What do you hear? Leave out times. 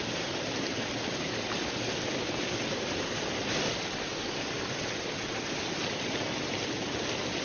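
Steady rushing of flowing water.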